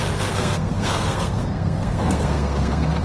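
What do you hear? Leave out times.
A heavy engine runs steadily at a low, even pitch.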